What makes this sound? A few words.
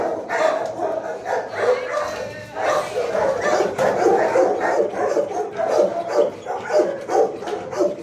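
dog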